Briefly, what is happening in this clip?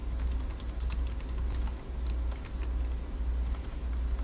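Typing on a computer keyboard: faint, irregular keystrokes over a steady low hum and hiss.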